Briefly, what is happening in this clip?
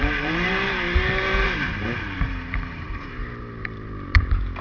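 Yamaha Nytro X-Ride snowmobile's four-stroke three-cylinder engine revving up and down over and over as it is ridden through deep powder, its pitch rising and falling with each burst of throttle. A few sharp knocks come through as the sled works through the snow.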